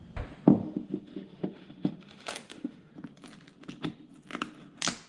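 Pliers gripping and working flooring staples out of a plywood subfloor, with wood splinters scraping: a run of irregular sharp clicks and scratches, the loudest about half a second in and again near the end.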